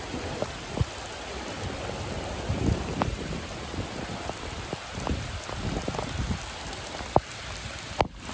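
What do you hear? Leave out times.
Heavy rain falling.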